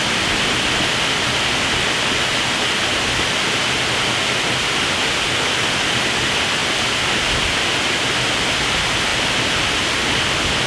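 Waterfall rushing steadily: an even, unbroken hiss of falling and splashing water.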